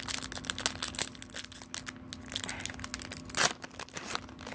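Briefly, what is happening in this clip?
Foil Pokémon card pack wrapper being crinkled and torn open by hand: irregular sharp crackles of the foil.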